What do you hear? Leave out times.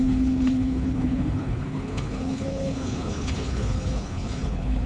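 Volvo EC220 excavator's diesel engine and hydraulics, heard from inside the cab, working under load while a full bucket of mud is lifted, swung and dumped.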